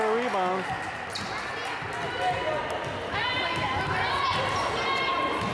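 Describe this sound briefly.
Basketball game on a hardwood gym court: the ball bouncing and players' shoes on the floor amid continuous voices of players and spectators calling out, all echoing in the large gym.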